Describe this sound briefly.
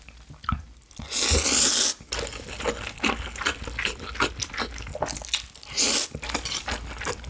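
Close-miked eating: slurping spicy bibim noodles and chewing.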